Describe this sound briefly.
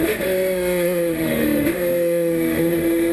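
1968 Trans-Am Camaro's 302 small-block V8 at full racing pace, heard from inside the cabin.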